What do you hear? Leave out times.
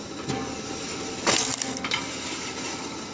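Homemade motor-driven crank firewood splitter running, with a steady mechanical hum under repeated metallic clanks and cracks as the steel pusher plate drives wood blocks onto the wedge and split pieces clatter onto the steel table.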